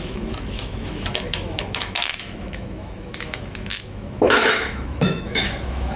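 Loose steel engine parts clinking and clicking as they are handled, with a louder metallic clatter about four and a half seconds in followed by a couple of brief ringing clinks.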